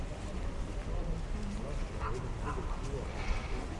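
Outdoor ambience of indistinct, faint voices over a steady low rumble, with two short high chirps a little after two seconds in.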